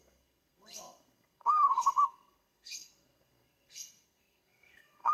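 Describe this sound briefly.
Zebra dove (perkutut) of a local strain cooing loudly.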